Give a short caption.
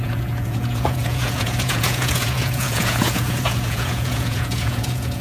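Hooves of a small flock of running sheep and footsteps scuffing on a gravel pen floor, as a cattle dog chases them.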